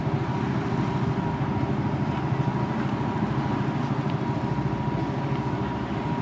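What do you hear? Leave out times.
An engine idling close by: a steady low rumble, with a faint steady high tone running through it.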